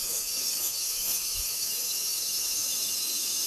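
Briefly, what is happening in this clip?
Compressed air hissing steadily through a trigger tire inflator and locking air chuck into a small mower caster tire, while the tire's bead is pressed down to seal on the rim. The hiss starts and stops abruptly as the trigger is squeezed and released.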